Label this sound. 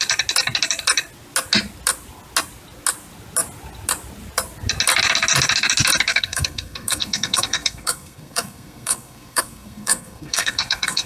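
clock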